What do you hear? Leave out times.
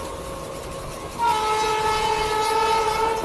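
Indian Railways train running through a station, heard from an open coach doorway: steady wheel and running noise.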